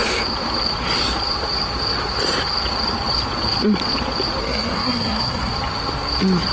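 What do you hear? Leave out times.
Insects trilling in one steady, high-pitched tone.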